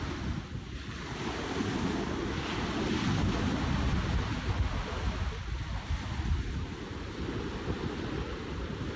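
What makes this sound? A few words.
ocean waves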